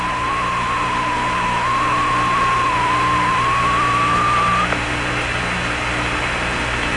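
Apollo 11 air-to-ground radio link noise: steady hiss and hum, with a wavering whistle-like tone that stops about five seconds in. A faint pulsing about twice a second runs underneath.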